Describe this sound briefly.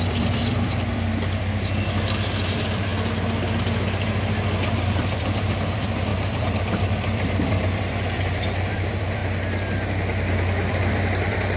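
Micropile drilling rig drilling into dolomite rock: a steady, heavy low engine drone with a continuous noisy rush of drilling over it.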